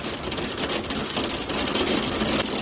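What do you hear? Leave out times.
Hailstorm with heavy rain pelting a house's front window and the yard: a dense, steady rattle of countless small impacts.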